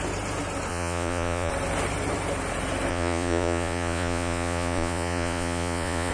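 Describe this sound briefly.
Case single-drum road roller's diesel engine running steadily as the machine drives over gravel and rubble, with a deep rumble throughout.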